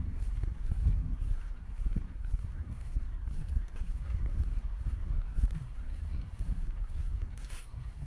Humlebæk, Danmark - Walk on Krogerup Højskole
Escaping all the people and noise, go for a walk by yourself and enjoy the voice of the nature and of cause: new beers being delivered!
Humlebæk, Denmark, 5 March